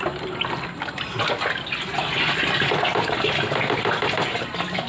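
Lele catfish thrashing in a crowded plastic tub of water: an irregular run of small splashes and sloshing.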